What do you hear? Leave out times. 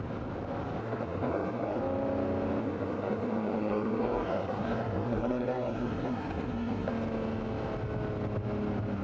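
Ferrari Testarossa's flat-twelve engine heard from inside the cabin while driving, its note climbing with the revs, breaking off at each gear change and climbing again, several times over. Steady road noise runs underneath.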